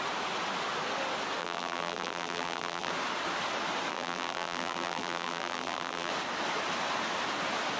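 Small mountain stream cascading down a sloping rock slab: a loud, steady rush of water.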